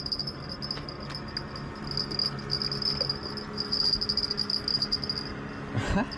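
Insects trilling: a steady, pulsing high buzz that cuts out about five seconds in, over a low hum. A short rising sound comes near the end.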